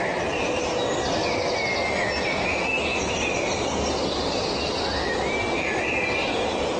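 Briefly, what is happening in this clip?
Outdoor nature ambience: several birds chirping and calling in short, gliding phrases over a steady background hiss.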